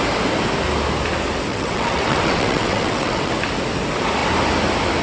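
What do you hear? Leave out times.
Air rowing machine's fan flywheel whooshing as it is rowed hard.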